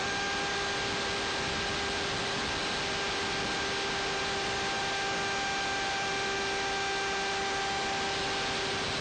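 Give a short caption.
Onboard sound of a Funjet electric model jet in flight: loud rushing hiss from the airflow over the model, with the electric motor and propeller whine on top.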